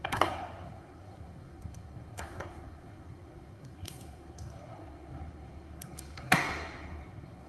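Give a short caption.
Small hand wire cutters snipping and stripping a breadboard jumper wire.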